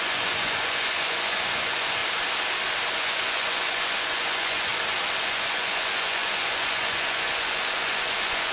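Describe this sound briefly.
Steady rushing airflow and engine noise on the flight deck of a Boeing 737-800 on final approach with gear down and flaps 40. A warbling warning tone.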